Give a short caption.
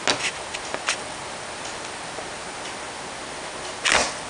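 Handling noise of a camera set on a table.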